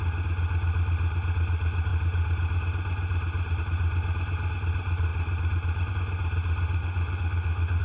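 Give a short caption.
Vehicle engine idling steadily, a loud, even low hum with no change in pitch.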